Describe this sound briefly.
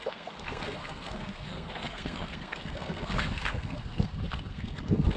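Wind buffeting the microphone over the splash and trickle of water from canoe paddle strokes.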